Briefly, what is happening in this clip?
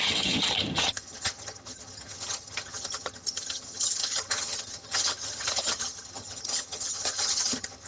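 Bubble-wrap and plastic packaging being pulled apart and torn open, crinkling and rustling.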